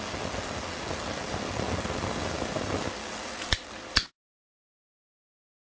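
Steady hiss from a small torch flame held at the tip of a high-voltage ion-wind spinner, with the corona discharge adding to it. Two sharp clicks come just before four seconds, then the sound cuts off abruptly to silence.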